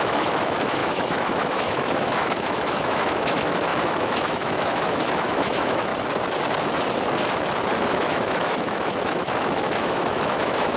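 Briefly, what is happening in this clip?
Passenger train's wheels running fast over the rails and a steel truss bridge: a loud, steady, rapid clatter and rumble with rushing wind, heard from an open carriage door.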